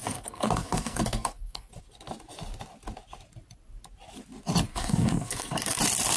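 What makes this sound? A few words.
plastic bag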